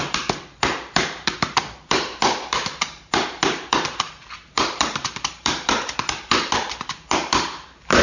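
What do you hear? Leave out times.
Rhythmic hand slaps and taps, a flat object struck against the palm, beating out a church praise-break tambourine pattern ("pop pop, down up" with doubles) without a tambourine.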